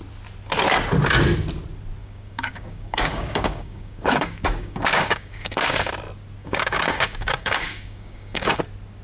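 Metal tool chest drawers being pulled open and pushed shut and rummaged through: a run of sharp metallic clacks and rattles, some dozen of them.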